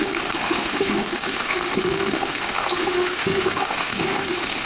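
Aérospatiale Alouette III (Chetak) helicopter hovering, its turbine and rotor making a steady rushing noise.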